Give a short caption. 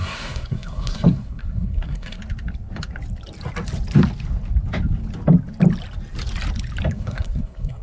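Wind on the microphone and water slapping against a small outrigger boat's hull, with scattered sharp knocks and a faint steady low hum.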